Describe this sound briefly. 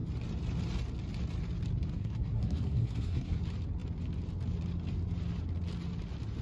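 Rain pelting a car driving through a thunderstorm, heard from inside the cabin over a steady low rumble of road noise.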